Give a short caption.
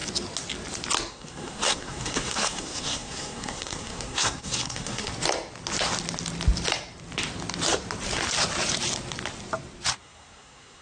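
Butter slime being squeezed, stretched and pulled apart by hand, making sticky crackles, pops and tearing sounds.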